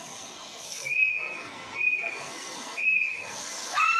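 Three short high whistles about a second apart, over the steady hiss of a water spray jet and a rushing river.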